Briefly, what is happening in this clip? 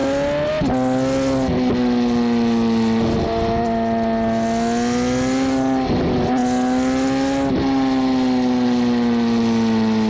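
2009 Suzuki GSX-R1000's inline-four engine through a Two Brothers M2 carbon-fibre slip-on muffler, heard right at the muffler while riding.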